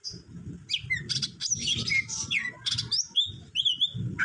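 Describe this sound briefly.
Cucak ijo (green leafbird) singing loudly and without pause.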